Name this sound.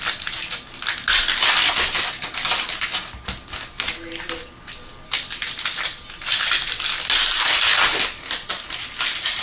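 foil wrapper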